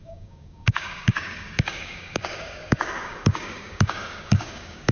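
Footsteps of a woman's hard-soled shoes clicking on a floor at about two steps a second, each click trailed by a hall-like reverberation from a studio reverb effect set to a large hall.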